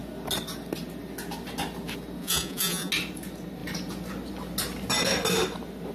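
Scattered light clicks and clinks of dishes and bowls handled on a kitchen counter. A louder cluster of knocks comes about five seconds in.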